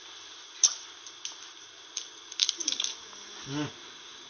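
Light clicks and taps: one sharp click near the start and a quick run of small clicks about two and a half seconds in, followed by a short low 'mm' from a woman's voice.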